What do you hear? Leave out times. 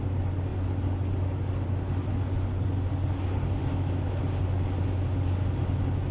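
Steady low rumble of a car driving at speed on an open road: engine and tyre noise heard inside the cabin.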